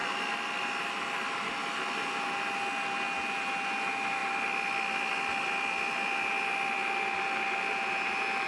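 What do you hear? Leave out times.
Electric kitchen mixer running steadily, beating cake batter as the dry ingredients are worked into the wet mix. Its motor whine sinks slightly in pitch over the stretch.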